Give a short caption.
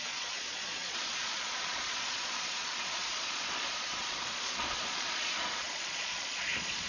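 Oxy-fuel cutting torch cutting through steel plate: a softer hiss of the preheat flame.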